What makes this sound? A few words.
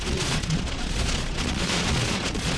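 rain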